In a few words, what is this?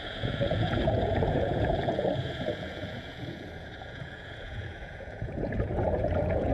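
scuba bubbles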